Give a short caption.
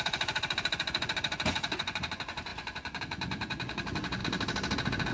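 Small single-cylinder air-cooled diesel engine (6 hp) on a garden tractor, running with a rapid, even pulsing beat.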